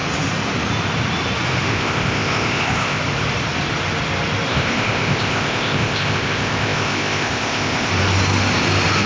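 Steady roar of street traffic, growing louder about eight seconds in.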